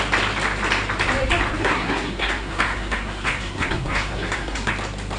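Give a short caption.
Audience applauding: a steady patter of many hand claps.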